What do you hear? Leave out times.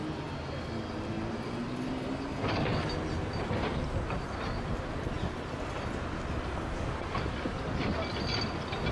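Asphalt-paving machinery running loudly: the asphalt truck and roller engines, with rakes and shovels scraping and knocking on fresh asphalt several times.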